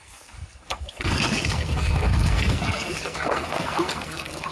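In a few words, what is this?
kayak water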